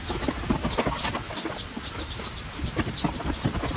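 Scattered light taps, clinks and scrapes of a metal molle panel and its mounting hardware being handled and fitted against a vehicle's interior trim, with a few sharper knocks, the last one near the end.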